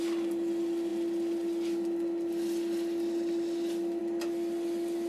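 Red-hot steel held in tongs being quenched in a water tank: a brief hiss and a few metal clinks, over a loud steady hum.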